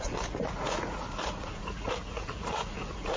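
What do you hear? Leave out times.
Close-miked crunching and chewing as raw rice-field crab and shredded green papaya salad are eaten, a long run of sharp crunches with short pauses.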